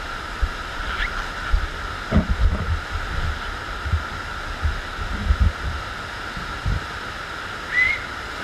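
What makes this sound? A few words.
surf machine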